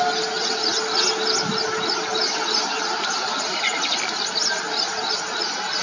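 Steady mechanical drone from standing trains at a station platform, with small birds chirping throughout. A loud, steady horn-like tone fades out right at the start.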